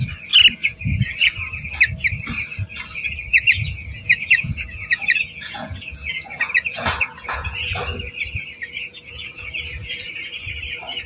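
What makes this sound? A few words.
chicks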